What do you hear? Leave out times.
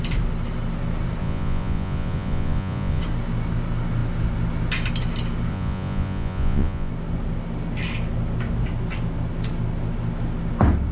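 Scattered metallic clicks and clinks of a brake-line flaring tool and wrench being worked on a copper-nickel line held in a bench vise.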